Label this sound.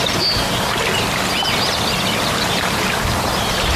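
bird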